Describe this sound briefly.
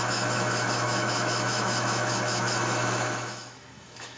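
Metal lathe running with its chuck spinning while a tool takes a light facing cut on the chuck adapter, a steady motor-and-gear hum.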